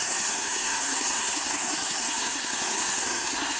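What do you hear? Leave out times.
A circular saw blade on a trailer-mounted sawmill rips teak slabs into planks, driven by the sawmill's engine running steadily. The high cutting noise comes and goes a few times as slabs are fed through and pulled back.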